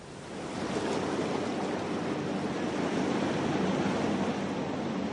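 Sea waves and surf washing steadily, fading in over the first second.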